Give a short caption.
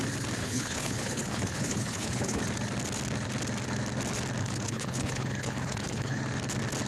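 Cruiser motorcycle engine running at a steady cruising speed, its even hum unchanging, heard under wind and road noise buffeting the microphone of a camera riding on the bike.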